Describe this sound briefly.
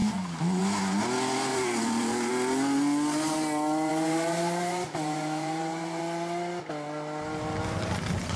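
Rally car engine revving hard.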